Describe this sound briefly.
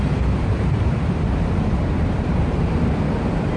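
Steady rumbling background noise of a busy rail-station concourse with a constant hiss, no single event standing out.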